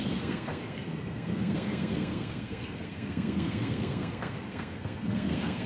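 Freight train of tank cars rolling past: a steady rumble of steel wheels on the rails, with a clickety-clack that swells about every two seconds as each car's wheels cross the rail joints.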